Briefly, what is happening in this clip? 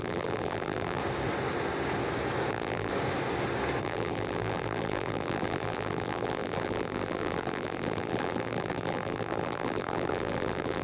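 Sugarcane chopper harvester working through standing cane, its engine and cutting and chopping gear running steadily under load, with the tractor hauling the cane trailer running alongside.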